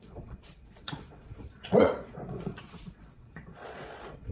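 A single short dog bark about two seconds in, over faint clicks of eating and utensils.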